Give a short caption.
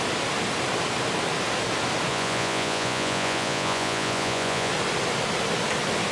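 Two-tier waterfall pouring over rock ledges into a pool: a steady, unbroken rush of falling water.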